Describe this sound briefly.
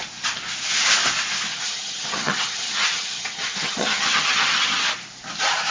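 Scratchy brushing and rustling in irregular spells, with a few light clicks: hand work on a wet carbon-fibre layup, working leftover epoxy resin into the cloth.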